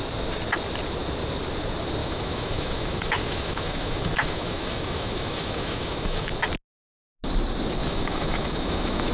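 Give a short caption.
Steady high-pitched drone of an insect chorus, with a few faint clicks scattered through it.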